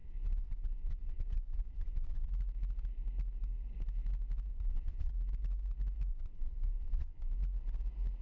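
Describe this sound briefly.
Steady low rumble of a vehicle driving slowly down a street, picked up by a camera mounted on the outside of its hood.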